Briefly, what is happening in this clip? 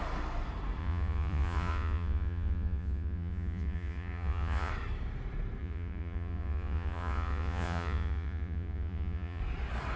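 Road traffic.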